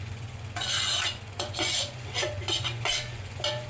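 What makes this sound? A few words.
ladle stirring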